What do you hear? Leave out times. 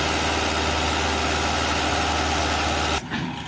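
Belarus 510 tractor's diesel engine running under heavy load.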